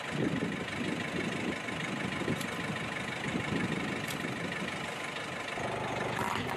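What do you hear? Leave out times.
A car tyre rolling over and crushing objects one after another: a run of crunches, cracks and snaps, separated by short pauses.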